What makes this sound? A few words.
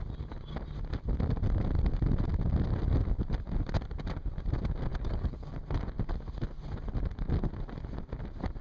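wind noise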